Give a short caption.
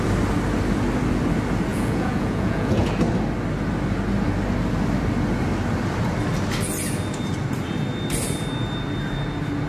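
Steady low rumble and hum of an electric passenger train standing at the platform. Over it the stainless-steel lift doors slide open.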